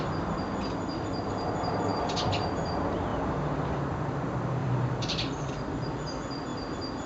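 Small garden birds chirping: three short bursts of high chirps a couple of seconds apart, over a faint, high, rapidly repeated note and a steady low background rumble.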